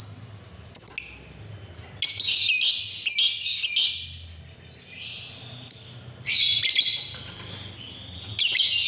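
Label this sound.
lovebird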